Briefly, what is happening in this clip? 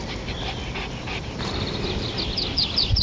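Dog panting.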